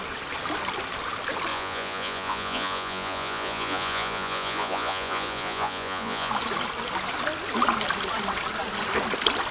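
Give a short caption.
Small river's water flowing steadily, an even rushing sound with no pauses.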